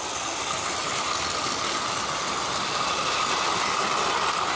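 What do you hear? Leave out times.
Battery-powered Plarail toy trains running on plastic track.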